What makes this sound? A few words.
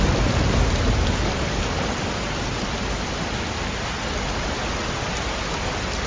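ambient noise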